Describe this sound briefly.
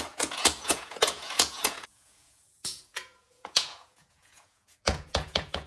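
Bicycle floor pump and its hose chuck on the wheel's valve, inflating the tyre.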